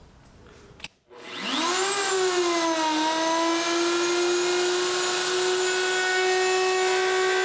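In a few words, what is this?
router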